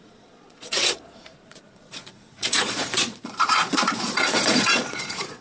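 Rummaging through clutter: rustling of cloth and plastic bags and scraping of junk as a rusty hurricane lantern is dug out, with a few sharp clicks. The busiest, loudest stretch runs from about three to five seconds in.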